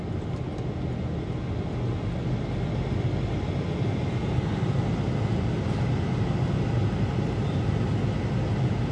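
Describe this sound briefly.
Volkswagen Vento's climate-control blower running at full speed to demist the fogged windscreen.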